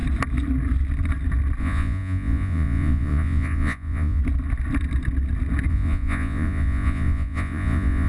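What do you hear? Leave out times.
Liteville 301 mountain bike rolling fast down a dirt trail: steady wind rumble on the camera microphone with constant rattling and knocking of the bike and tyres over the rough ground.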